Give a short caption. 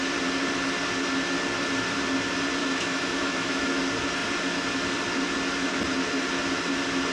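Steady machine hum with a whir and a few constant tones, unchanging throughout.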